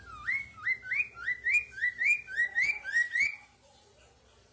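Caged poksay mandarin, a laughingthrush, singing a fast series of about a dozen loud rising whistled notes, roughly three a second, that stops about three and a half seconds in.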